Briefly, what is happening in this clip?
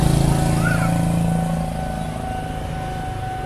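A motorcycle's engine passing close by.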